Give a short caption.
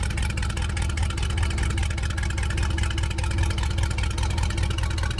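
MerCruiser 383 Mag stroker fuel-injected V8 marine engine running steadily on its test stand, without revving.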